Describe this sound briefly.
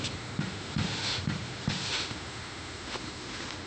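30-shot consumer fireworks cake firing.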